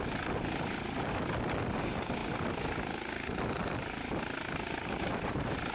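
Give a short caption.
Airbus Helicopters H135 (Eurocopter EC135) twin-turbine helicopter lifting off and climbing away.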